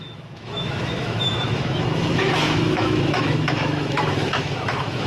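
Metal spatula tapping and scraping on a flat steel griddle as an egg burger patty is pressed and turned. The sharp clicks come in an uneven series, more often in the second half, over a steady low hum.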